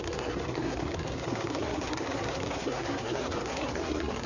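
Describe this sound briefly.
Harsh noise wall: a loud, dense, unchanging wall of distorted static noise, with a steady low rumble beneath and only slight shifts in its grainy texture.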